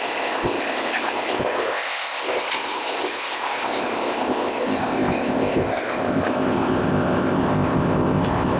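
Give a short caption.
Whitewater rushing down a concrete slalom channel, a continuous noise of rapids.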